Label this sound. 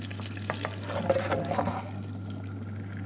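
frying pan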